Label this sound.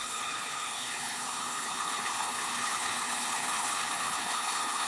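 heat gun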